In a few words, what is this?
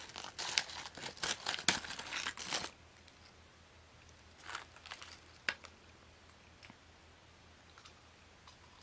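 chip bag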